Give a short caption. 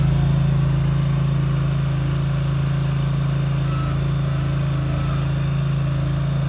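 Small engine of a ride-on bunker machine running steadily at a constant speed, a steady low hum that sounds like a lawnmower.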